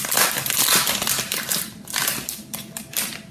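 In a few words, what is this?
foil wrapper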